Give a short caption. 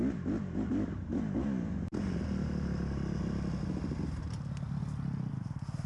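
Dirt bike engine revving up and down under throttle while riding.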